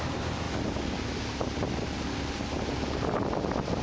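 Wind buffeting the microphone over the steady drone of a small motorboat's motor running at speed, with water rushing past the hull.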